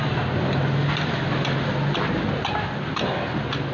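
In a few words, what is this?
knife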